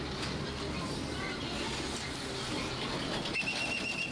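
A large truck's engine rumbling as it moves past close by, amid street traffic noise. Near the end a steady high-pitched squeal sounds for about a second and stops suddenly.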